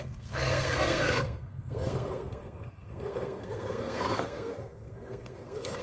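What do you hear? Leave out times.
A radio-controlled crawler's 20-turn electric motor and geared drivetrain whirring as it crawls through loose dirt, its tyres scraping over the soil.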